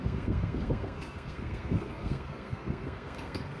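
A man chewing a mouthful of food over a steady fan-like hum, with a few faint clicks.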